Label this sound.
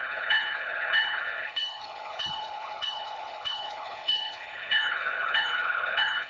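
model train sound decoder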